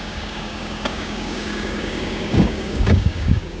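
A car's front door being unlatched and swung open: a few low clunks and knocks about two and a half to three and a half seconds in, over a steady low background hum.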